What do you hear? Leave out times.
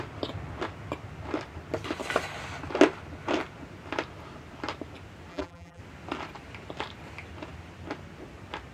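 A person chewing mouthfuls of raw cornstarch: irregular crisp crunches, coming in denser runs a few times, over a faint low steady hum.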